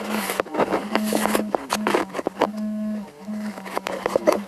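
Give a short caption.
Scattered sharp clicks and a scrape of tools and metal parts being handled close to an engine block, over a steady low hum that breaks off now and then.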